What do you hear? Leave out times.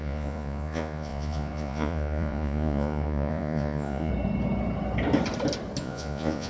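Diesel engine and hydraulics of a knuckle-boom grapple loader truck running steadily as the grapple is worked down into a pile of yard brush.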